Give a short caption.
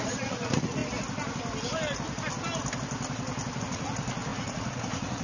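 An engine idling steadily, a low even rumble with a fast regular pulse, with a few brief knocks over it.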